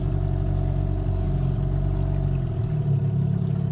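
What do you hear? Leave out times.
Yamaha outboard motor on an aluminium tinny running steadily at low speed.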